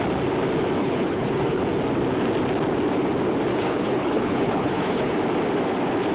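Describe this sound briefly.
Royal Navy Sea King search-and-rescue helicopter hovering low overhead: loud, steady rotor and turbine noise, with the rotor downwash buffeting the microphone.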